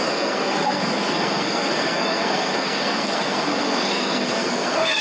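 Steady high-pitched buzzing of insects in an outdoor chorus. A brief, high, chirping animal call cuts in about four and a half seconds in.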